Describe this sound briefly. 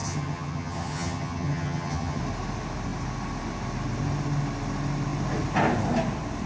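Iveco Acco side-loader garbage truck running close by.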